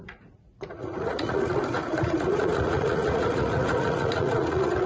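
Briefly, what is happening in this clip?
Electric domestic sewing machine stitching through cotton fabric and webbing tape.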